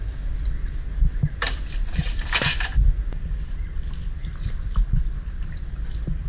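Water splashing and dripping around a wooden dugout canoe as a man climbs aboard from the water, with a few knocks on the hull. The splashing is loudest about one and a half to two and a half seconds in.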